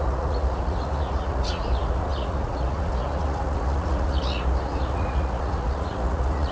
Tempelhofer Feld, Berlin, Deutschland - spring morning
place revisited on a spring morning, birds, noise from the autobahn A100, a bit of wind
(SD702, DPA4060)